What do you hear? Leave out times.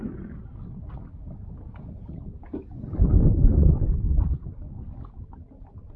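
Wind and water noise around a small boat on open water.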